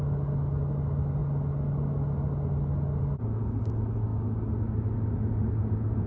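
Car engine running at steady revs, a loud, close drone that drops suddenly to a lower pitch about three seconds in.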